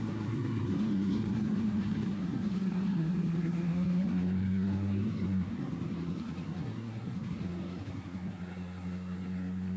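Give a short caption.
A motor engine running steadily at a low pitch.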